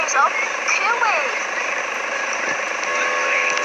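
A high-pitched voice making short sliding sounds over a steady hiss, followed by a steady hum with faint tones near the end.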